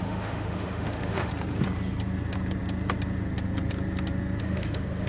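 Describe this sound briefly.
1990 BMW 318i's four-cylinder engine idling steadily.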